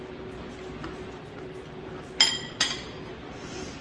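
A metal fork clinking twice against a ceramic plate, two short ringing clinks under half a second apart about two and a half seconds in.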